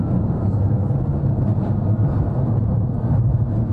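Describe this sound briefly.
Ride noise heard from inside a moving tram.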